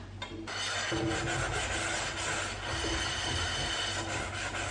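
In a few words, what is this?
dish scrubbing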